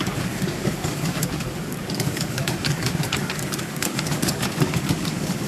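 Ride-on miniature railway train rolling along with a steady low rumble and many sharp, irregular wheel clicks over rail joints and points.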